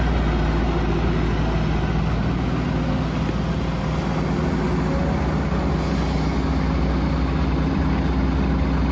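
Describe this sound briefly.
Komatsu PC200 excavator's diesel engine running steadily while it digs and loads soil.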